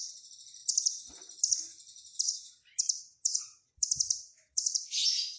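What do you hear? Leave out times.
Caged blue nuthatch calling.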